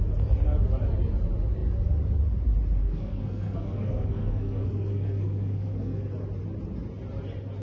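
Indistinct chatter of people talking in a crowded room, over a steady low hum. A deep rumble underneath eases off about two and a half seconds in.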